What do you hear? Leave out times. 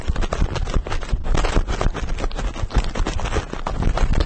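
Dry grass and brush scraping and rustling against a camera worn by a running English springer spaniel. Dense, loud jostling with constant knocks as the dog bounds through the cover.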